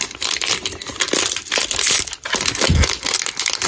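A football card pack's shiny foil wrapper crinkling and tearing as hands pull it open, a run of irregular crackles.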